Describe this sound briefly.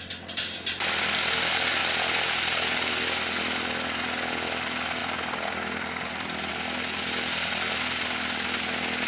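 A single-engine high-wing light plane's piston engine and propeller running at idle as it taxis, with an even pulsing beat.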